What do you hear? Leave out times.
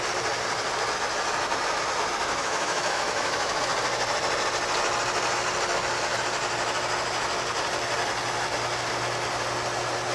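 Mesmergraph magnetic sand drawing machine running: its gear-driven turntable turning under the table while steel balls roll through fine aluminum oxide powder. The result is a steady mechanical whir and hiss with a constant hum.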